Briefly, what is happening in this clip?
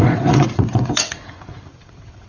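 Flat-blade screwdriver prying and scraping at the hinges of a hard plastic BottleLox bottle security cap, in short bursts of clicks, scrapes and rattles.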